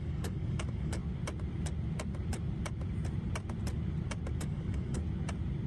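Airliner cabin noise on short final approach: a steady low rumble of the jet engines and rushing air, heard from a window seat inside the cabin. Faint quick ticks run through it, about three or four a second.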